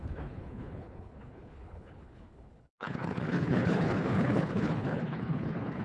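A demolition rumble dies away. After a short break, the explosive demolition of a concrete cooling tower: a loud rumble and crackle as the base gives way and concrete begins to fall, strongest about a second after it starts and then easing.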